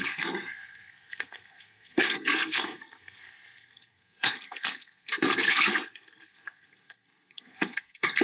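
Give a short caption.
Chicken curry being stirred in a cooking pot with a metal ladle.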